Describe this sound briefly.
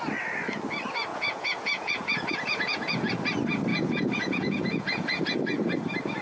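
White-tailed eagles calling.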